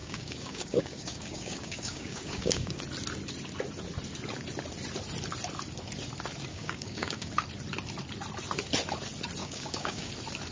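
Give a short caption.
A group of Chrouk Kandorl piglets grunting and snuffling as they root in dirt and dry litter, with many small scattered crackles and scuffs.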